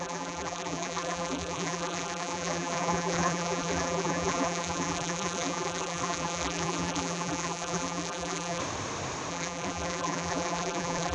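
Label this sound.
ocean waves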